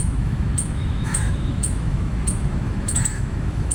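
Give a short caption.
High, sharp chirps repeated throughout, sometimes in quick runs.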